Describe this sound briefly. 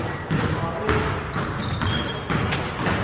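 A basketball bouncing on a hardwood gym floor several times at an uneven pace, with short sneaker squeaks and players' chatter echoing in the hall.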